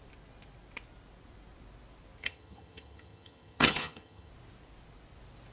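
Small hand tools clicking while a tube-heater hookup wire is shortened: a few light clicks, then one sharp, much louder snap about three and a half seconds in.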